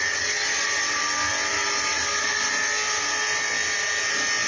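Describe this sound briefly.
A shop power tool running steadily off camera, a loud high hissing whine that holds even.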